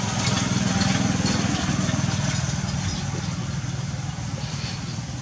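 A motor engine running steadily with a low hum, growing louder about half a second in and then slowly fading.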